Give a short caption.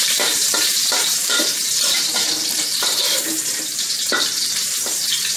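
Minced garlic sizzling in hot oil in a wok, frying until fragrant, with a metal wok spatula scraping and tapping against the pan as it is stirred.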